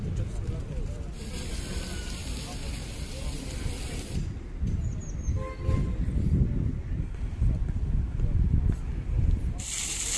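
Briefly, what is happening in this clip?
A voice speaking Serbian over outdoor background noise.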